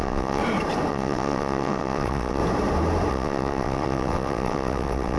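Steady loud rushing noise inside a car's cabin, with a low engine rumble that swells and eases.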